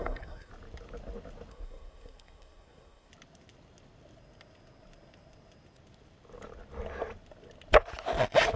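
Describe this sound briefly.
Underwater: a sharp shot from an oleopneumatic speargun.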